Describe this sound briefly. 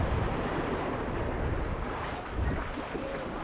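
Small sea waves breaking and washing over the sand at the water's edge.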